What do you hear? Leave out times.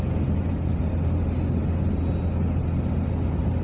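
Steady low road and engine drone inside a car cruising at constant speed on a paved highway.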